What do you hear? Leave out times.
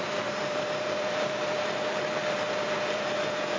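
Helicopter in flight heard from inside the cockpit: steady engine and rotor noise, a constant hum over an even rushing sound.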